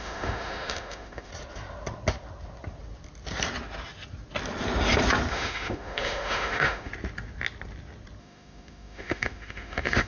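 Scrapbook paper and card rustling and sliding in short spells as a pop-up piece is pushed further in and the page folded, with a few light clicks, the sharpest about six and a half seconds in.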